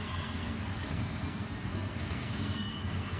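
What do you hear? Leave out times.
Double-stack container train's well cars rolling past.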